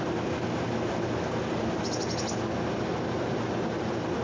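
Steady hum of a honeybee colony from an open top-bar hive, with a short high bird chirp about two seconds in.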